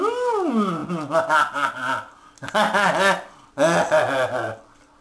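A man laughing: a long falling vocal sound, then three bursts of quick chuckles.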